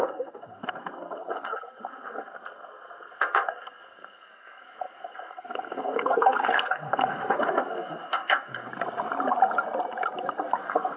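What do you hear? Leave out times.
Scuba diver's breathing heard underwater.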